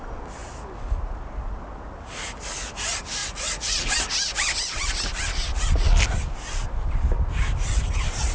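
Long carbon fishing pole rubbing and scraping as it is slid out over the water, a run of quick rubbing strokes starting about two and a half seconds in, over a low rumble.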